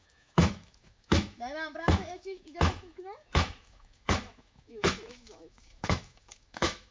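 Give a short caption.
Steady chopping into a tree branch.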